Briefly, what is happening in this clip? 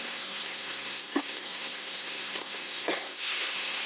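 Stir-fry sizzling in a hot wok.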